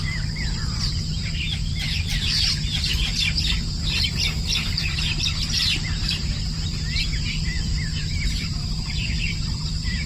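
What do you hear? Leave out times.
Small birds chirping and calling, many short chirps throughout, over a steady high whine and a low hum.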